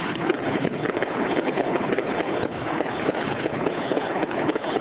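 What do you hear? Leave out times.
Fireworks display: an unbroken barrage of bangs and crackling from aerial shells bursting and rockets going up, dense and steady throughout.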